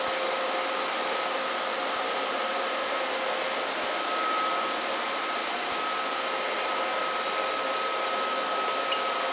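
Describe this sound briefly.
Steady, unbroken hiss with a faint steady whine from machinery in an EDM workshop, where a small-hole EDM drilling machine is at work.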